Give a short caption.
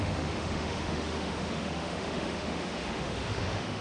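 Heavy surf: a loud, steady wash of breaking waves, with a faint low hum underneath.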